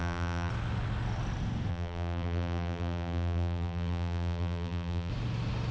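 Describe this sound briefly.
Honda VT250F Integra's 250 cc V-twin engine running at a steady, even pitch, heard from the motorcycle with road and traffic noise around it.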